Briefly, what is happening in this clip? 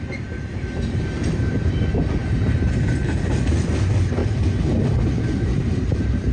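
Diesel freight trains passing close by.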